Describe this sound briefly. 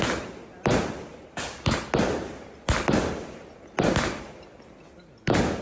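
Aerial fireworks going off in quick succession.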